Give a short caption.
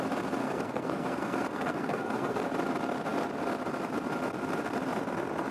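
Yamaha Ténéré 700's 689 cc parallel-twin engine running steadily at freeway cruising speed, a constant engine hum under a steady rush of wind over the rider's helmet.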